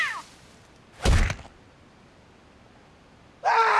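A wavering cry slides down in pitch and fades out, then a single loud, deep thump comes about a second in. A steady pitched tone starts near the end.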